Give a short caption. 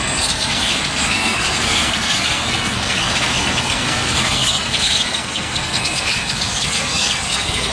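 A large flock of great-tailed grackles calling all at once: a loud, dense chorus of squeaky whistles and sliding calls, with bursts of rapid clattering rattles.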